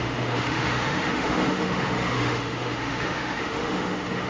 R. Vinte e Cinco de Junho, Cachoeira - BA, 44300-000, Brasil - Betoneira - Concrete Mixer
Betoneira (máquina de misturar concreto) na obra da rua Vinte e Cinco de Junho.
Concrete Mixer in the Vinte e Cinco de Junho street construction.